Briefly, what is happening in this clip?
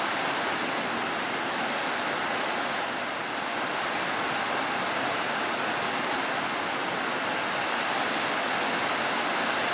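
Heavy rain pouring steadily onto roofs: a dense, even hiss that barely changes.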